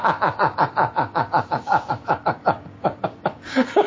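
A man laughing heartily: a rapid run of 'ha-ha' pulses, about six a second, each dropping in pitch, that tails off about three and a half seconds in before a fresh burst near the end.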